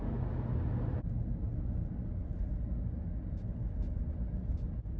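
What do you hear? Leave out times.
Car driving, heard from inside the cabin: a steady, loud, low road-and-engine rumble.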